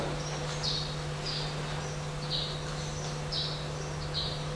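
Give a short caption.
A small bird chirping repeatedly in the background.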